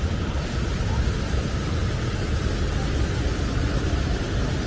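Steady rushing noise of the Bükkös-patak stream's cascade, with a fluctuating low rumble beneath it.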